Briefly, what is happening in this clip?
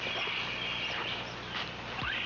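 A dense chorus of birds calling and chattering, many short high calls overlapping, over a steady low hum.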